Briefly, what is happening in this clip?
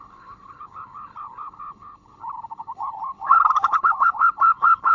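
Zebra dove (perkutut) cooing.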